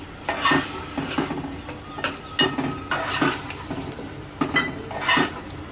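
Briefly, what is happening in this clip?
Steel spoon stirring yoghurt into a masala in an aluminium pot, with irregular metallic scrapes and clinks against the pot's side, over a low sizzle of the masala cooking.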